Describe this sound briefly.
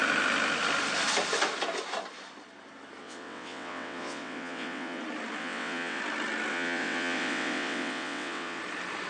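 Komatsu compact crawler excavator's diesel engine running and revving as the hydraulics work, its pitch stepping up and down. A few sharp clatters of rubble and rock striking the steel bed of a dump truck come through.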